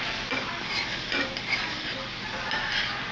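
A spoon stirring a saucepan of bubbling liquid, clicking and knocking against the pan about six times over a steady sizzling hiss.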